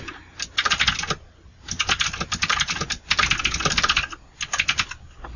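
Typing on a computer keyboard: rapid key clicks in several quick bursts with short pauses, stopping about four and a half seconds in.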